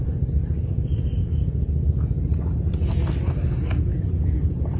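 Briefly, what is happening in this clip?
Small clicks and rustles of a nylon gill net and live fish being handled over a basin of water.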